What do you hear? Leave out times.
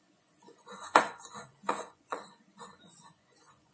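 A hand mixing grated potato and flour for pakora batter in a bowl: irregular clicks and taps against the bowl, a few of them sharp.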